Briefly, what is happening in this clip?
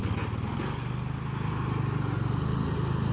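Bolens G-14 lawn tractor's engine running steadily while the tractor pushes an old grill with its front blade.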